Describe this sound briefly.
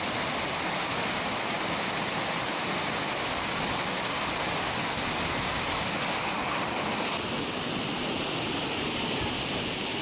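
Steady rushing of water falling over a small waterfall.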